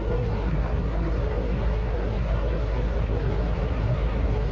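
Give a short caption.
Steady low drone of a large container ship's diesel engine under way, with a constant hum and no change in level.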